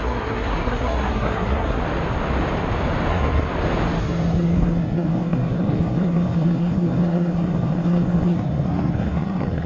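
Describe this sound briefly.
Onboard audio of an E-flite Opterra flying wing in flight: air rushing past the camera over the steady hum of its electric pusher motor and propeller.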